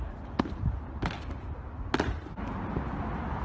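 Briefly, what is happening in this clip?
A freerunner's feet and hands striking stone walls and paving during vaults and jumps: about five sharp, separate impacts, over steady outdoor background noise.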